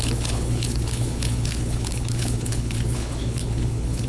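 Soft tissue of a patient's back giving faint scattered crackles and clicks under a chiropractor's forearm pressure, over a steady low hum.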